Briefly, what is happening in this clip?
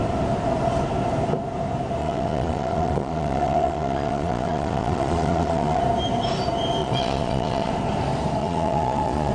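Cabin sound of a Siemens C651 metro train running at speed on elevated track.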